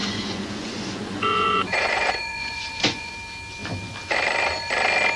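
Home telephone bell ringing in the British double-ring pattern, starting about two seconds in, with a pair of brr-brr rings near the end.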